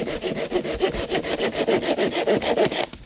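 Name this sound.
hand saw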